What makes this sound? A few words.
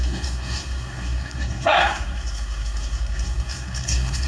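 dog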